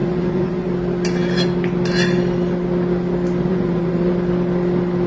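A fork clinking a few times against a plate, about one to two seconds in, with one more faint clink later, over a steady low hum.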